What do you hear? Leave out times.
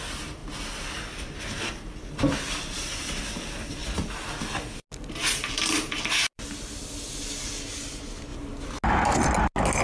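Toilet cleaning: a toilet brush scrubbing the bowl and a trigger spray bottle squirting cleaner, in short cut-together clips of rubbing and spraying strokes.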